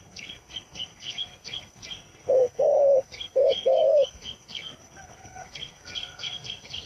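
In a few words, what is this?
dove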